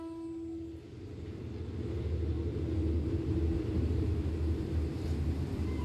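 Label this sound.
diesel locomotive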